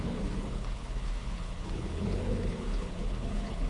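Steady low electrical hum with a faint hiss and a few faint ticks: the background noise of the recording between spoken phrases.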